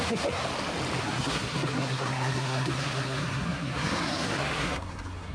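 Waves washing and breaking against jetty rocks, a steady rush of surf with wind rumbling on the microphone. The wash stops abruptly near the end.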